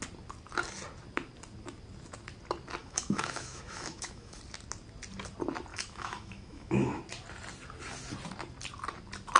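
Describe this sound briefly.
Close-up eating sounds: a person chewing and biting into a gravy-coated chicken drumstick.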